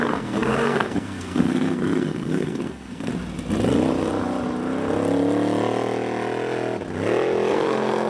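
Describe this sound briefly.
Formula Offroad buggy's engine revving hard on a steep dirt hill climb, its pitch rising and falling again and again as the throttle is worked.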